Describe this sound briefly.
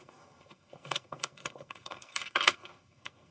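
Allen key turning the screws that hold a chainsaw's recoil starter housing.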